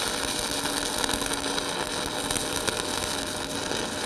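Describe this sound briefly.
Stick (SMAW) arc welding steel plate with a 1/8-inch 7018 electrode, the arc giving a steady crackle as the final cap pass is run.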